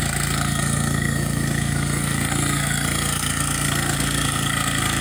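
Kawasaki UTV's engine running at a steady speed as it pulls a disc harrow through a field.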